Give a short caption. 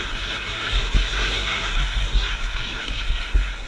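Honda XR250 Tornado's single-cylinder four-stroke engine running on a rough trail, muffled under wind buffeting on the camera microphone.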